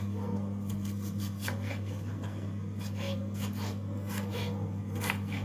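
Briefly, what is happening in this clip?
Kitchen knife slicing a large onion on a wooden cutting board.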